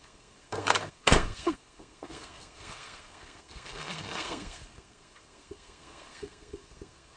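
Two sharp knocks about half a second apart, the second the loudest, followed by softer scraping and rustling and a short clatter near the end.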